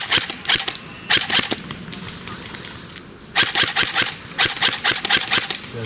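Airsoft guns firing: four short volleys of sharp cracks, a few quick shots in each, with pauses between the volleys.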